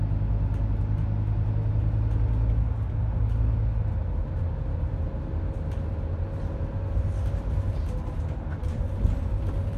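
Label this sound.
bus engine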